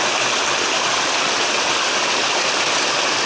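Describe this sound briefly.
Small cascade of water running over rocks, a steady rush and splash.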